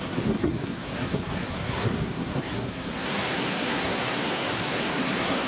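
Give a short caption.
Wind buffeting the microphone in uneven gusts.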